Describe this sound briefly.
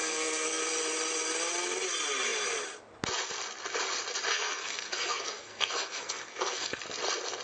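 Homelite XL12 two-stroke chainsaws running in spliced recordings. The engine revs up and back down.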